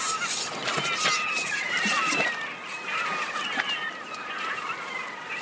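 A flock of birds calling, with many short overlapping cries that rise and fall in pitch, over a faint steady background hiss.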